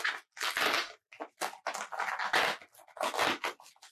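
Packing material in a shipping box being pulled out and crumpled by hand: a run of loud crinkling, crunching bursts, one after another.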